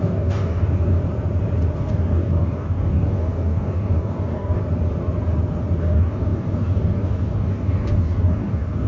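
Steady low rumble of a moving vehicle, with a few faint scattered clicks.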